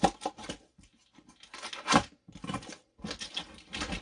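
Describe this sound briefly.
A cardboard shipping box being opened by hand: packing tape ripped and cut.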